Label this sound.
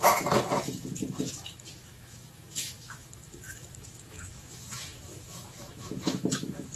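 dog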